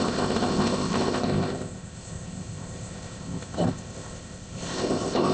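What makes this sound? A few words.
spray paint can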